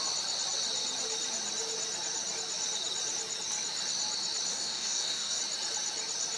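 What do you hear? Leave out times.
Crickets chirping in a steady chorus: a continuous high trill with a fast, even pulse.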